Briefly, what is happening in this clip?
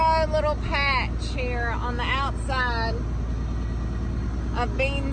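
Tractor engine running steadily under load, heard from inside the cab while it pulls a wheel hay rake.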